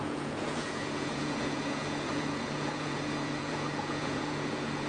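Steady rushing air with a low hum from a 1996 Jensen multistage ultrasonic washing system's hot-air drying tunnel, its blower running while the machine cycles.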